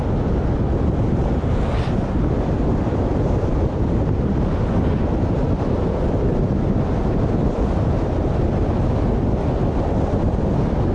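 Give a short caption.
Steady wind buffeting on the microphone over the rumble of a vehicle moving along an open road.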